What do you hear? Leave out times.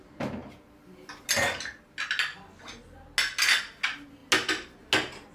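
Dishes and cutlery clattering as they are handled, in irregular bursts of clinks and knocks.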